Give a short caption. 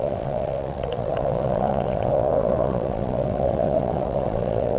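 Steady rushing wind noise on the camera microphone, slowly swelling and easing.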